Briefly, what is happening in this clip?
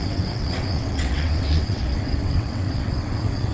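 Steady, pulsing high-pitched insect trill.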